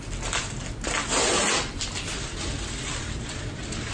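Aluminium foil crinkling and tearing as it is peeled off a paper-wrapped roll of silk just out of the steamer, in a few soft rustles, the loudest just under two seconds in.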